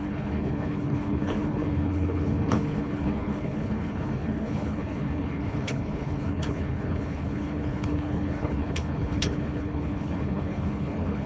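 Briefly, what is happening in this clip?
Zoomlion crane's diesel engine running steadily at an unchanging speed.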